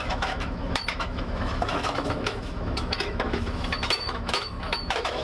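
Irregular metallic clanks, knocks and clinks from ammunition being handled inside an M109A7 Paladin howitzer's turret, with a few short ringing metal tones. A steady low vehicle hum runs underneath.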